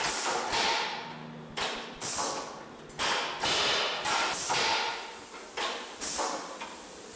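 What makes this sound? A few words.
thuds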